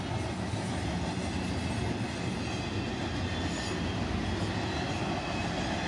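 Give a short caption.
Double-stack intermodal freight cars rolling past close by: a steady loud rumble of steel wheels on rail, with faint high wheel squeals drifting in and out.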